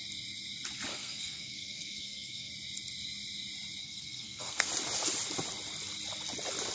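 Night insects chirring steadily, with a stretch of irregular rustling and crackling about four and a half seconds in that lasts around three seconds.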